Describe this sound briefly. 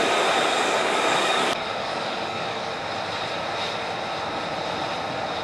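F-35B Lightning II jet engine noise, spliced from several shots: a loud rushing blast.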